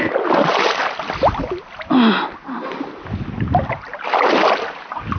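Wet squelching of legs pulling through deep, sucking mud, in several separate bursts, with a short grunt about two seconds in.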